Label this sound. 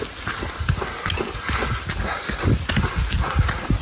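footsteps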